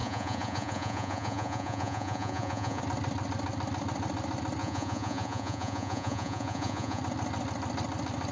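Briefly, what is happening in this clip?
Kirloskar MegaT 15 power tiller's single-cylinder diesel engine idling steadily.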